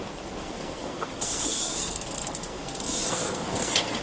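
Fishing reel ratcheting in two bursts, about one and a half seconds in and again around three seconds, as a hooked fish pulls on the line. A steady rush of wind and water runs underneath.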